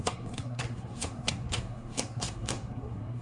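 A deck of oracle cards being shuffled by hand: quick flicking clicks, about three a second, that stop about two and a half seconds in. A low steady hum runs underneath.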